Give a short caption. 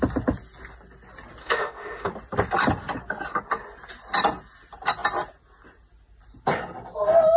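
Scattered knocks and clatters of toys and a small cabinet door being handled, with quiet gaps between them.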